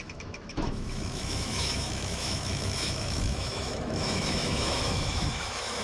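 Fishing reel being wound with rapid, even ticking for under a second, then a boat's outboard motor running with the hull underway and water and wind rushing past.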